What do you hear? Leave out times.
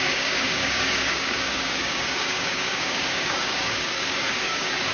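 Sawmill band saw resawing red meranti boards, the blade running steadily through the timber with a loud, even noise.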